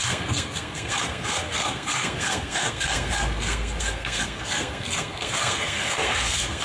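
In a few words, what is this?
paintbrush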